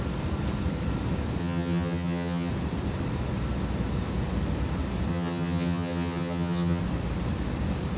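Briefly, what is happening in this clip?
Airbus A320-200ceo engine and air noise heard inside the cabin, a steady rumble and hiss.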